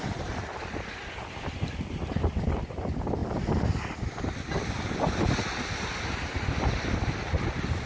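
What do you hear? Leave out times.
Strong wind buffeting the phone's microphone in irregular gusts, with surf breaking on the shore underneath.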